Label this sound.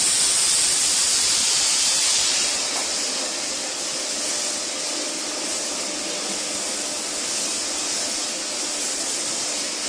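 die casting machine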